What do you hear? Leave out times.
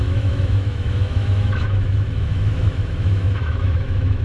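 Nissan 200SX engine under hard track driving, heard from inside the cabin: a heavy low rumble with the revs rising and falling through the corners and gear changes.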